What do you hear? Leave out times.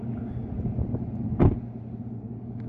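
GMC Sierra pickup's engine idling steadily, a low even hum.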